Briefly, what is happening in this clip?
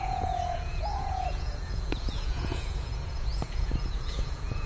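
A dove cooing three low notes in a row.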